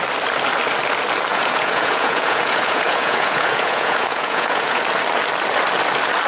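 Heavy rain falling steadily on a sailboat's deck, its rails and the harbour water, a dense even hiss of many drops.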